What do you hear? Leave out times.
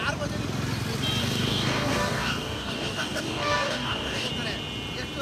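Road traffic at a toll plaza: vehicle engines running with a steady low rumble, under voices.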